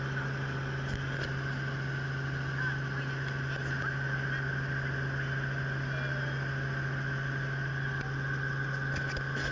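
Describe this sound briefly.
Robinson R44 helicopter heard from inside the cabin in flight: the steady drone of its Lycoming six-cylinder piston engine and rotors, a strong low hum with a higher whine above it, both held constant.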